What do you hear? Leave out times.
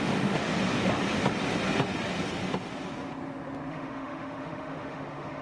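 Class 55 Deltic diesel locomotive hauling a train of coaches past, the wheels clicking over the rail joints.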